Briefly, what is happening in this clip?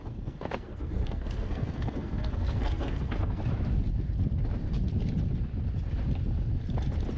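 Enduro mountain bike riding down a rough trail: wind buffeting the microphone over a steady rumble of tyres on the ground, with many short knocks and clicks from the bike jolting over the terrain.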